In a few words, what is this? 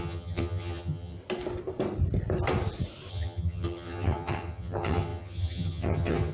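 spoon and pan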